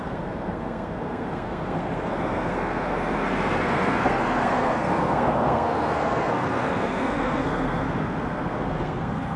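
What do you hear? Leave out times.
An M62 diesel locomotive's two-stroke V12 diesel engine running as the locomotive rolls slowly along the track.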